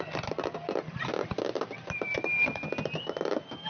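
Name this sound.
fireworks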